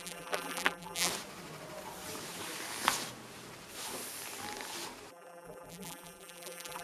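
Soft hissing, rubbing sounds of hands stroking and sliding over skin in a neck and shoulder massage, swelling with the strokes, with a few faint clicks near the start.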